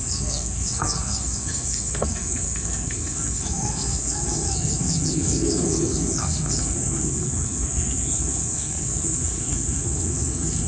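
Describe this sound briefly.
Dusk ambience: insects trilling steadily at a high pitch, with scattered bird calls over a low background rumble.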